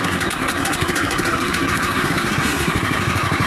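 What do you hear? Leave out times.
First start of the Kohler engine on a Woodland Mills HM130MAX bandsaw mill.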